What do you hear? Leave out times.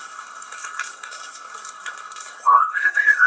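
Steady rain, with a person whistling short notes that rise and fall in pitch.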